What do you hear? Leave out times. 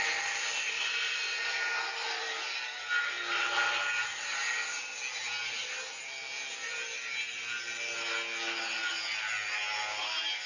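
Angle grinder with a thin abrasive cut-off disc cutting through steel.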